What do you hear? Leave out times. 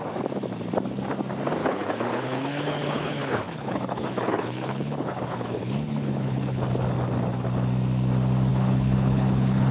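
Trials car engine revving up and down under load as the car claws up a muddy grass slope.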